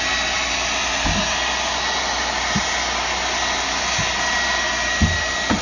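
Hair dryer blowing steadily on a wet goat, with a thin whine that drops out near the end. A few soft, dull knocks sound over it.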